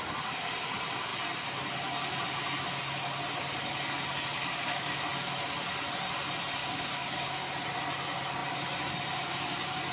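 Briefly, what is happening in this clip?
Band sawmill running with a steady mechanical hum.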